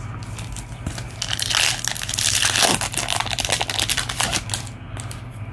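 Foil booster-pack wrapper crinkling and tearing open: a dense crackle from about one and a half seconds in until past four seconds, with lighter handling rustle before it.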